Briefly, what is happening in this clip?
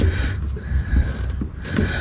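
Small metallic clicks and light scrapes from a DADA 2-in-1 dimple pick seated in a Mul-T-Lock cylinder and worked up and down against the pins.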